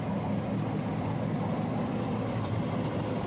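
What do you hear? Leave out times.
A rail-mounted golf cart running along the track, its wheels rumbling steadily on the rails with occasional clicks.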